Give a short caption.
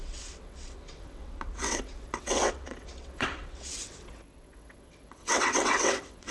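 A uni-ball fine-tip pen scratching across textured sketch paper in a series of short and long writing strokes.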